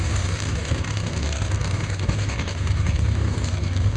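Two nitromethane-burning Funny Cars' supercharged V8 engines idling at the starting line, a steady run of rapid pulses with no revving.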